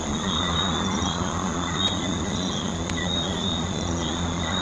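Insects chirping in a steady, evenly pulsing pattern over a low steady hum, with a couple of faint ticks.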